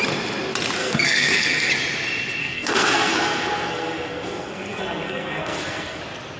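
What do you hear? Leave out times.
Badminton rally: several sharp racket hits on the shuttlecock.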